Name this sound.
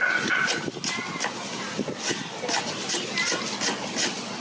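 knife chopping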